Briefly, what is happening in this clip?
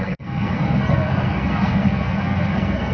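Heavy diesel engines running steadily.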